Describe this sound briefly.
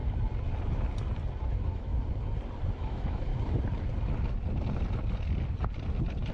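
Mountain bike riding a rough trail: wind buffeting the microphone over the rumble of tyres on dirt and stones, with scattered sharp clicks and rattles from the bike.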